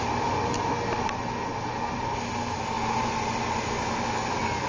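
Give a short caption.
Dahlgren Wizzard engraving machine, retrofitted with a Quality One Q3D CNC kit, running an engraving cut: a steady mechanical hum with a constant whine.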